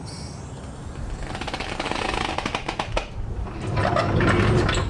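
Hydraulic trolley jack being let down slowly under the front of a ute, giving a fast clicking rattle from about a second in, with louder clatter near the end as the wheel takes the weight.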